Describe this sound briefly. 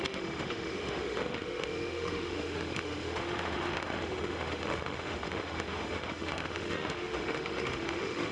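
Motorcycle engine running at road speed with wind rush on the microphone.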